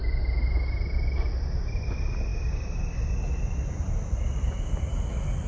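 Crickets trilling: a high, evenly pulsed trill in stretches of a second or two with brief breaks, over a steady low rumble.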